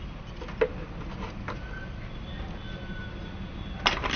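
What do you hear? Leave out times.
Hands handling a small amplifier circuit board and its hookup wires: scattered light clicks and rattles.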